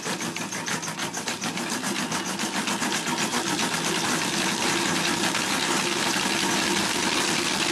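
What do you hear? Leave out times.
Non-motorised wooden-slat dog treadmill clattering in a fast, continuous rattle as a Staffordshire Bull Terrier runs on it.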